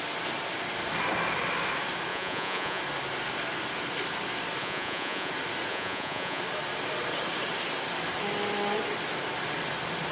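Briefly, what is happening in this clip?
Automated induction hardening and quench cell running.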